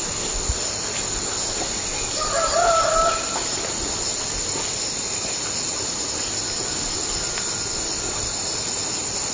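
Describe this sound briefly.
Steady high-pitched chorus of insects.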